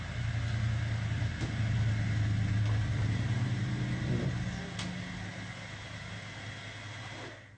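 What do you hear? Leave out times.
Steady low hum from the powered-up Ender 3 printer with its laser module, with a few light clicks over it; the hum swells a little.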